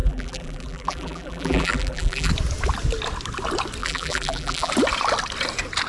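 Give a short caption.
Water splashing and sloshing close by.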